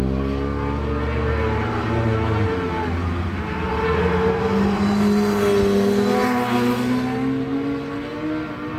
Leicester, UK - british superbikes 2002 ... superbikes ...
british superbikes 2002 ... superbike free practice ... mallory park ... one point stereo mic to minidisk ... date correct ... time not ...